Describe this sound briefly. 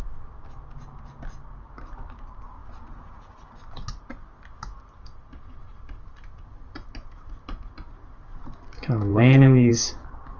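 Pen stylus scratching in strokes across a Wacom Intuos graphics tablet, with scattered sharp clicks from keyboard shortcut presses.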